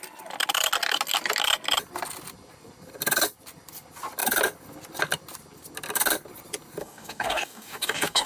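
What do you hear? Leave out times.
Plywood panels and tools being handled on a workbench: irregular knocks, taps and scrapes, with a few brief squeaks.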